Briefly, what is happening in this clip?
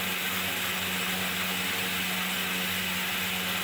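A steady machine-like hum with a strong low drone, unchanging throughout.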